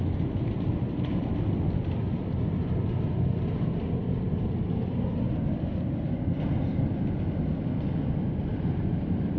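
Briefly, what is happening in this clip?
Large container ship passing close by: a loud, steady, deep rumble of its engines and machinery.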